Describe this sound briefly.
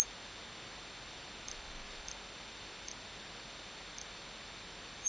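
Pure 7213 Hz sine-wave test tone, a single high-pitched steady tone held at constant level.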